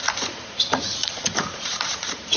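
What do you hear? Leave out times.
A table tennis rally: the celluloid-type plastic ball clicks off the rackets and the table in a quick, irregular back-and-forth.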